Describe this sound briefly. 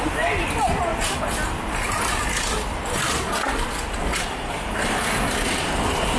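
City street ambience.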